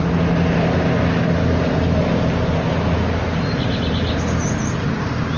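Steady low drone of a distant engine, with a small bird's brief chirping call about three and a half seconds in.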